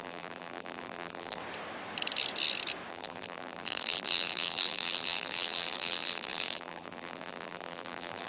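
Spinning reel being cranked, giving a rapid ratcheting click: a short burst, then after about a second a longer one lasting about three seconds.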